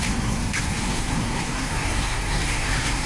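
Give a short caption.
A few faint, sharp metal clicks from a wire-track rolling-wheel toy as it is tilted and the disc moves along the wires, over a steady low hum.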